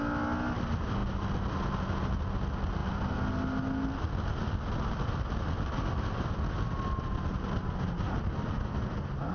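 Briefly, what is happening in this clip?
A car's engine driven hard, heard onboard.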